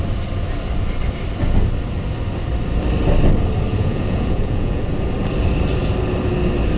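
Interior running noise of a Meitetsu electric train car: a steady rumble of wheels on rail.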